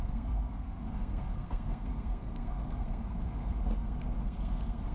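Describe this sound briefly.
Vintage Peugeot UJ-10 ten-speed bicycle riding along a road: a steady low rumble of tyres and wind, with a few short rattles now and then.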